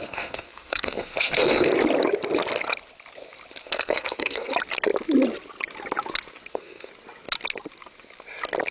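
Water sloshing and splashing against a waterproof camera as it is dunked in and out of the water, with a louder rush of splashing about one and a half seconds in and scattered knocks and gurgles after.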